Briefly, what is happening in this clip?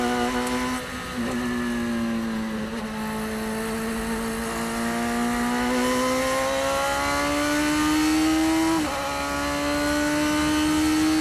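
Radical race car's high-revving, motorcycle-derived engine heard from the cockpit on a hot lap.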